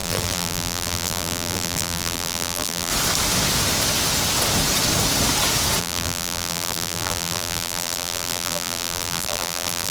Manlleu, Barcelona, España - Pedregada
Pedregada/Manlleu/Cataluña
Manlleu, Barcelona, Spain, 18 April 2012, ~02:00